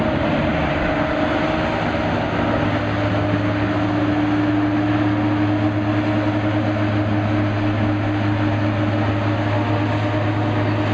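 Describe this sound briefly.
Diesel engine of a tracked feller buncher running steadily under load.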